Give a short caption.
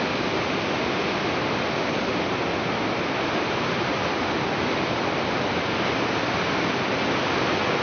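Ocean surf, a steady, even rush of waves breaking on the shore.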